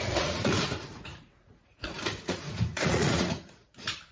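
Cardboard shipping box being cut open with a utility knife: two rasping, scraping passes of about a second and a half each, then a short knock near the end.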